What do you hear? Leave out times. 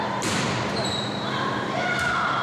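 A volleyball rally in a school gym: sharp slaps of hands and forearms on the ball several times, with players and spectators shouting and calling, echoing in the hall.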